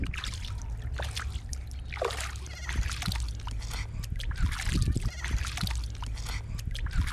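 Water splashing and sloshing in irregular bursts, over a steady low rumble.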